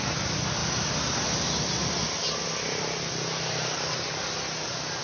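A steady low engine hum over outdoor background hiss, easing slightly about two seconds in.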